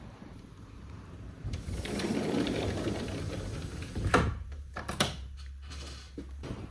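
Sliding glass door rumbling along its track, with a few sharp clicks from its handle latch.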